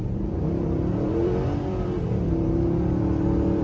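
Ram 1500's 5.7-litre Hemi V8, heard from inside the cab, revving up about a second in and dropping back near two seconds, then held at a steady higher rev as the truck slides round in the snow.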